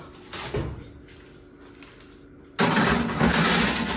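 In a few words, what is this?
baking dish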